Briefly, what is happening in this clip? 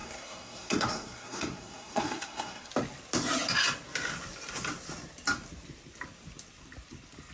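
Steel slotted spoon scraping and clanking irregularly against a steel kadai and a steel plate as fried bhajias are lifted out of the oil and tipped into a bowl, with hot oil sizzling underneath.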